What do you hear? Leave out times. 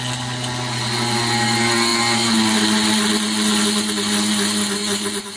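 Banggood 220V 72W micro electric drill, with a gear-driven chuck, running at full speed and drilling a 3 mm hole through steel plate.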